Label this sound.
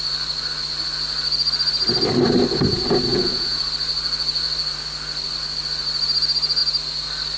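gecko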